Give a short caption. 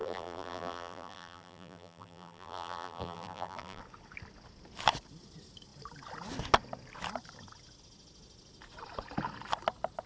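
Kayak paddle strokes.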